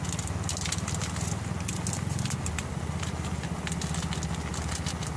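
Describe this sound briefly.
Portable gas camping stove burning steadily under a pot of instant noodles, a low rumbling hiss.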